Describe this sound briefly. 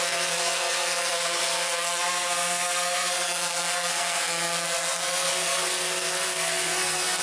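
DJI Phantom 3 Advanced quadcopter's propellers whining steadily overhead, a stack of several tones that shift slightly in pitch as it climbs and comes back down. The noise is a little stronger than usual because the drone is carrying the weight of a flashlight fitted to it.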